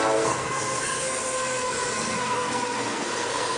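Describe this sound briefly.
BNSF diesel locomotive's multi-note air horn sounding a grade-crossing pattern.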